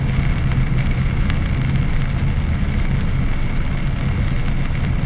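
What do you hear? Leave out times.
A car driving steadily on a wet road, heard from inside the cabin: an even rumble of engine and tyre noise.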